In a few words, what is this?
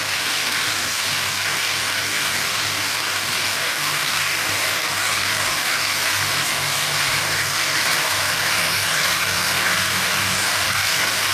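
frying food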